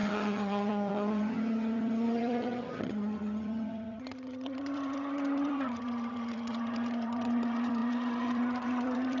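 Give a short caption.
Renault Clio Maxi Kit Car rally car's four-cylinder engine revving hard at high, nearly steady revs under full throttle, with a few brief dips.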